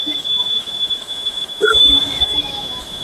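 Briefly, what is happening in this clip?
A pause with almost no sound.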